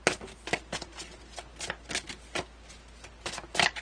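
A deck of tarot cards being shuffled overhand by hand: quick slaps and swishes of cards, about four a second, with a short pause before a last few near the end.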